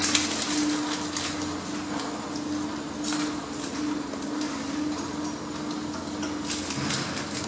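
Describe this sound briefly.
Lift car travelling at full speed through its shaft, heard from on top of the car.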